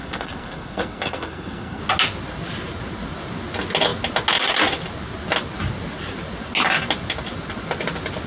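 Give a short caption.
Small pebbles clicking as they are handled and pressed one at a time onto a canvas: scattered light clicks.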